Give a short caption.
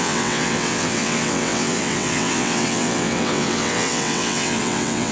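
Racing kart engines running flat out on track, a steady buzzing drone mixed with wind noise.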